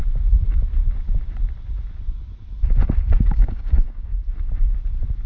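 A body-mounted camera on a running dog jostles with each stride, over a steady low rumble of wind and handling noise. About halfway through comes a quick string of thumps and rattles from paws striking dirt and dry leaves.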